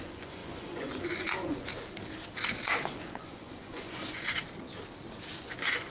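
A few short, sharp clicks or snips spaced a second or so apart in a quiet room, the sharpest about three seconds in.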